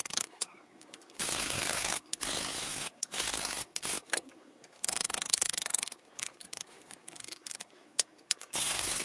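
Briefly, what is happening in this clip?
Small stained wooden diamond pieces rubbed by hand on a sheet of sandpaper laid flat on a board.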